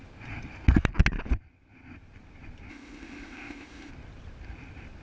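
A quick cluster of loud knocks about a second in, over a steady outdoor hiss.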